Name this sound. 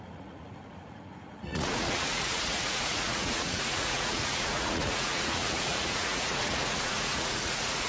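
static noise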